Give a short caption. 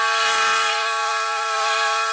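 Walk-behind lawn mower engine running steadily under load while mowing overgrown tall grass, a constant buzzing drone.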